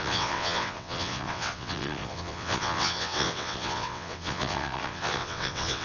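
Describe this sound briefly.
Reverse vending machines running as aluminium cans and glass bottles are fed in one after another: a steady motor hum under frequent clinks and knocks of cans and glass.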